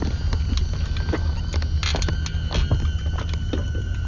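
Scattered clicks and knocks of a folding e-bike's pedals and hinges being folded up, over the steady high whine of a small camera drone's propellers and a low wind rumble.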